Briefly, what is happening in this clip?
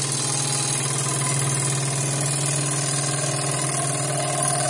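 Jensen 35 1/2 model steam engine running steadily, driving a miniature bandsaw through a belt, with a steady low hum under it.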